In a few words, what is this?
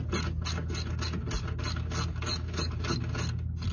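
ratchet wrench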